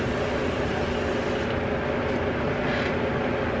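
Electric fan blowing steadily: an even rush of air with a low hum. A brighter hiss lies over it for the first second and a half.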